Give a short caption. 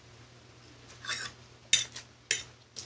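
Close-up eating sounds of a man chewing instant pancit canton noodles on bread: soft mouth noises with a few sharp clicks and taps.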